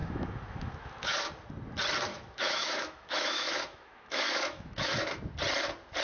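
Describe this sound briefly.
Corded drill run in about nine short bursts, driving a 1/4-inch concrete screw through the metal chimney flashing into the masonry. Wind rumbles on the microphone before the first burst.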